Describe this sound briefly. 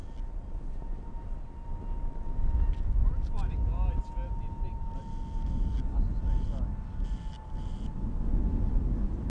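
Electric motor and propeller of a battery-powered RC XB-70 Valkyrie model in flight, a steady whine that dips in pitch a couple of times as the plane flies.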